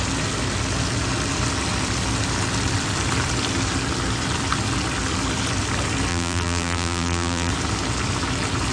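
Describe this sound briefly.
Shrimp and chopped peppers sizzling in a pan, a steady even hiss.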